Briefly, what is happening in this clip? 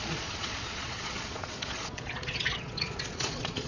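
Slices of green banana frying in hot oil in an iron kadai, sizzling steadily.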